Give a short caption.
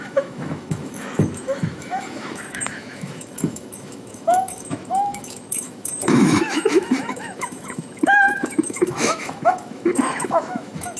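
A dog whimpering in short, high, arching whines scattered through the stretch.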